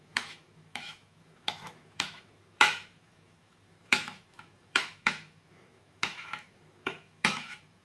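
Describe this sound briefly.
Bead-filled crunchy slime being pressed and stirred by hand in a glass dish.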